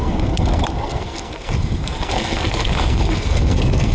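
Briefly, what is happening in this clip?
Wind noise on a chest-mounted action camera's microphone over the rolling noise of a mountain bike's tyres on a dirt and gravel trail.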